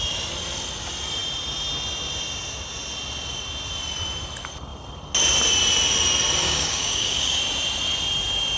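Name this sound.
RC helicopter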